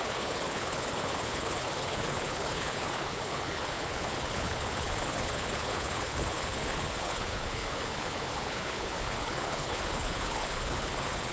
CadTas - INVERSO, 10080 Valchiusa TO, Italia - Notturno
Notturno Estate 2019